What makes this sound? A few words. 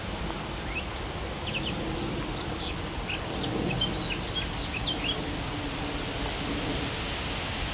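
bird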